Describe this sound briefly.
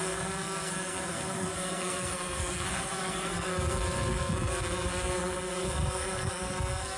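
Steady, even drone of a distant engine, made of several held tones.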